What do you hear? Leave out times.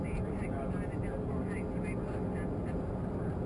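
Steady cabin noise in a Bombardier Challenger 605 cockpit on the ground after landing: the even hum of the idling jet engines and air system.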